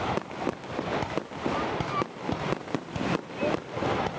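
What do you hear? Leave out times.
Aerial fireworks shells bursting overhead in rapid succession, heard from close beneath the bursts.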